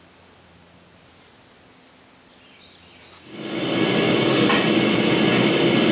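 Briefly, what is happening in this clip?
Power hammer forging a red-hot square steel bar.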